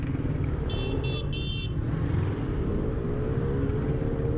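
Idling motorcycle and traffic engines in a street jam, with a high vehicle horn beeping three times in quick succession about a second in. In the second half an engine note rises slowly.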